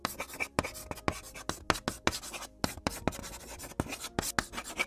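A stick of chalk writing in quick scratching strokes, several a second.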